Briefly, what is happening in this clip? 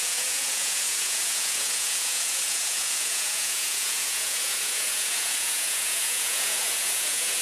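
Sri Lanka Railways Class B2B steam locomotive No. 213 standing with steam up, hissing steadily and loudly from escaping steam.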